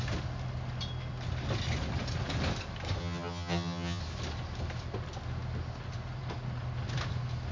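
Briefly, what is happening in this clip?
Double-decker bus engine running with a steady low drone, heard from inside on the upper deck, with frequent rattles and clicks from the bodywork.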